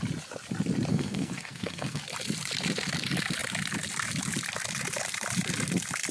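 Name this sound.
stream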